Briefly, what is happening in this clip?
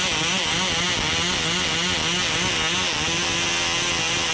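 1952 Cox Space Bug .049 two-stroke glow engine running on a test stand with a 6-3 propeller, a steady high buzz at around 13,000 RPM. It is run rich, four-stroking, so the note wavers slightly.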